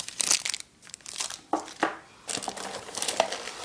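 Packaging being handled in a cardboard box: plastic wrapping crinkling and rustling in irregular bursts, with a brief lull about a second in.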